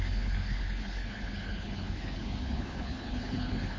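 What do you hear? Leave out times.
Diesel train running close by: a steady low engine rumble with a wavering high-pitched squeal from the wheels on the rails.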